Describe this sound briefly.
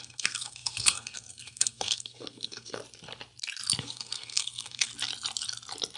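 Biting and chewing sauce-glazed fried chicken on the bone: crunchy crackle of the coating and wet chewing.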